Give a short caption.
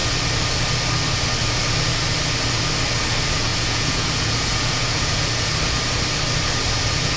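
Steady background hiss with a low hum and a couple of faint, thin whines. It is unchanging room noise picked up by the recording microphone, with no distinct events.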